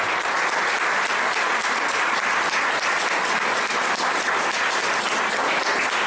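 Audience applause: many people clapping in a dense, steady patter.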